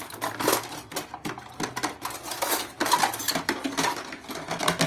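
Plastic soy sauce bottle being handled and its screw cap twisted off: a dense run of sharp plastic clicks and crackles.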